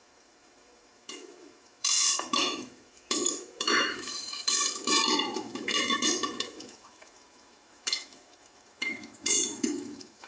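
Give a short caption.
Popcorn kernels popping in a covered pan with a glass lid.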